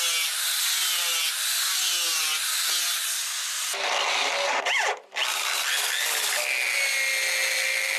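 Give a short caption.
Small electric motor turning a wooden wheel in a chuck, with a steady whine and the scraping of a hand tool cutting the spinning wood.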